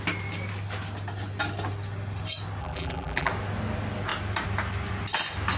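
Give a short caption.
Metal tailor's scissors snipping thread ends at an industrial sewing machine: about five sharp, separate metallic snips and clicks, heard over a steady low hum from the machine's idling motor.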